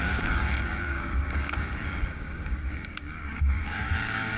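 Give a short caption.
2015 Kawasaki KX250F single-cylinder four-stroke motocross engine racing, revving hard down the straights and dropping off into the corners, heard on board with wind noise.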